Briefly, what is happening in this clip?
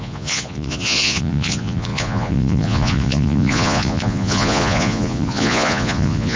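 Handling of a die-cast toy tractor model and its rubber tyres on gravel.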